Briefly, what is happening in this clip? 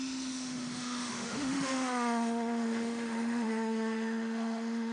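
Rally car engine running hard at high revs, its steady note stepping down in pitch a few times as the car passes.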